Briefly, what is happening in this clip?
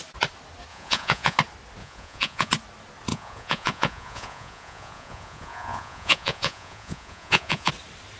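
Stone knocking on stone.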